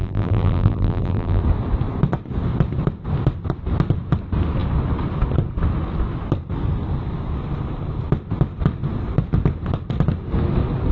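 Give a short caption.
Fireworks display: aerial shells launching and bursting in quick succession, many sharp bangs over a continuous low rumble.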